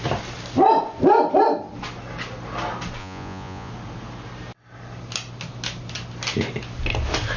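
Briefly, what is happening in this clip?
A dog barking.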